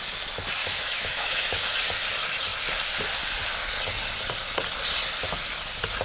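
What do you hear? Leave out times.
Wet onion-tomato masala sizzling in a hot non-stick pan just after hot water has been added, while a spatula stirs and scrapes it with many small clicks.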